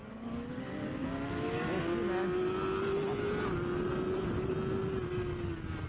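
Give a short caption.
BMW S1000RR superbike's 999 cc inline-four engine at racing revs. It climbs and falls repeatedly as the bike accelerates out of corners and slows into them.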